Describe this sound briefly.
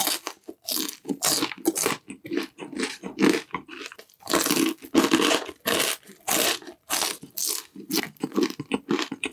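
Close-miked crunching and chewing of crispy deep-fried battered pork (tangsuyuk): dense, irregular crackling bites and chews.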